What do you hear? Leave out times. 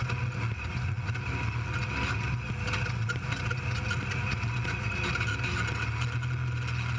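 Desert race car's engine running hard at speed, heard from inside the cockpit, with frequent knocks and rattles from the chassis and cage over rough off-road ground.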